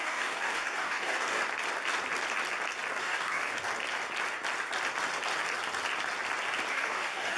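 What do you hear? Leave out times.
Congregation applauding.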